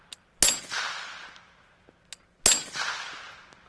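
Two suppressed shots from a 5.56 NATO AR-style rifle fitted with a Troy TPRS Kryptos suppressor, about two seconds apart. Each is a sharp crack followed by about a second of fading echo.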